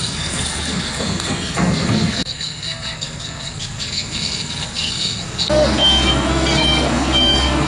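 Heavy truck engine running, with its reversing alarm beeping about twice a second from about five and a half seconds in. Before that, birds and insects chirp faintly over a low engine rumble.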